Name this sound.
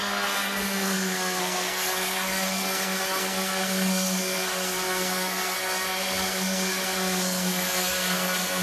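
sander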